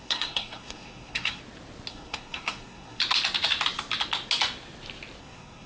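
Typing on a computer keyboard to enter a username and password: scattered groups of key clicks, then a quick run of keystrokes about three seconds in that stops about four and a half seconds in.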